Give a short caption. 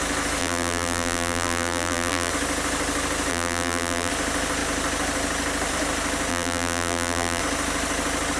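Peugeot 1.6 HDi diesel engine idling steadily while it runs on injector cleaner fed straight into the fuel supply. The injector clatter has given way to a smoother, softer note, which the mechanic takes for the injectors being cleaned.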